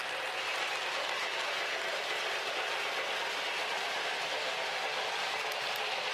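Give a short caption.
O-gauge model trains running on Lionel Fastrack: a steady, loud rattle of wheels and motors on the plastic-based track.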